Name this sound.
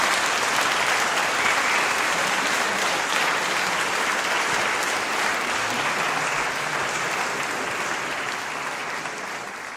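applause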